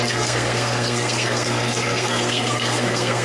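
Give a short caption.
Saltwater reef aquarium running: water trickling and bubbling in continuous small irregular drips, over a steady low hum from its pumps.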